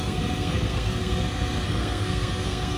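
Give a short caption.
Steady low machine rumble with a faint constant hum, unchanging throughout.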